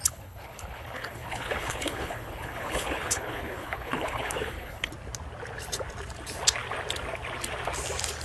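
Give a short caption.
A person eating cooked lobster meat, chewing with many small, scattered mouth clicks, over a steady low rumble.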